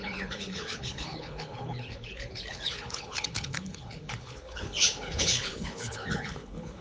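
Guinea pig biting and chewing a crisp green pod: a run of small crunches and clicks.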